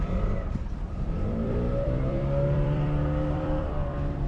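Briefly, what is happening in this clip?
Steady low rumble of the boat's engine with wind and water.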